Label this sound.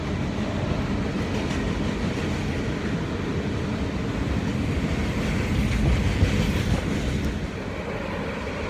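freight train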